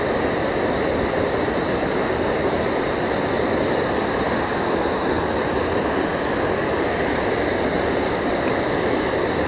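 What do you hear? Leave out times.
Water spilling over a low concrete weir: a steady, even rushing.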